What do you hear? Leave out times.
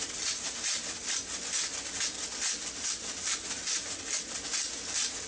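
Hand pepper grinder being twisted, grinding peppercorns.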